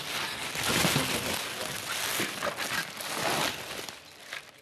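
Thin plastic bag crinkling and rustling as it is handled and opened close to the microphone, easing off near the end.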